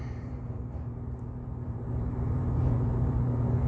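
Steady low background hum with no distinct events, growing a little louder toward the end; one faint tick about one and a half seconds in.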